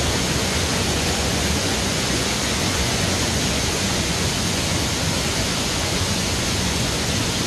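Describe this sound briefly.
Steady rushing of water over the shallow, wide cascades of a waterfall in spate: an even roar with no breaks.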